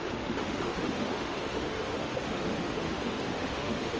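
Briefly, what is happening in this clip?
River water rippling and rushing steadily over a shallow, stony bed.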